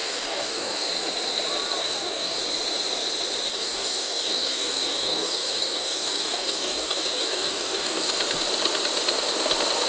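Coal-fired Gauge 3 live-steam model locomotive hissing steadily as it runs, slowly growing louder as it draws near, with faint quick ticking coming in near the end.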